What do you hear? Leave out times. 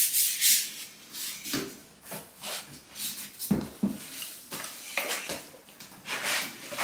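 Knuckles rubbing hard along a glued-down luxury vinyl plank, pressing it into the adhesive: a run of irregular scuffing strokes.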